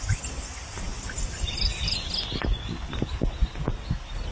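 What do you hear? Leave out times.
An elephant shifting in a mud wallow: a few sharp, scattered slaps and splashes of mud and water over a low outdoor rumble.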